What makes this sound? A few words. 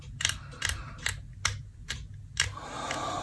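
sanding stick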